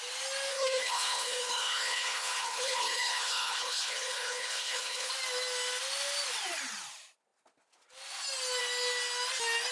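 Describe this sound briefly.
Compact trim router running at high speed while its bit cuts a circular groove in birch plywood, the whine dipping in pitch each time the bit loads up. It starts and spins down between three runs, with a few sharp knocks of handling before the third run.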